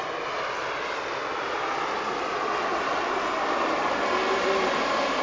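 Large turbine-powered RC scale helicopters, a Bell JetRanger and a Bell 429, flying overhead: a steady turbine whine mixed with rotor noise, getting gradually louder.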